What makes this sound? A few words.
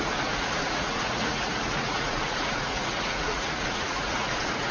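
rain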